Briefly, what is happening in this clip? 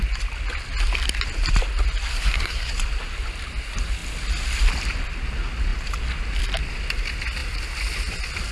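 Wind buffeting the camera microphone as a steady low rumble, over the hiss of choppy sea water rushing past a surfski hull, with scattered splashes and knocks from paddle strokes and chop.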